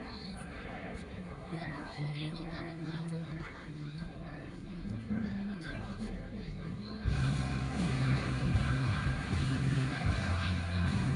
Taipei EXPO Park - Taiwan rock band Fair
27 October 2012, 16:37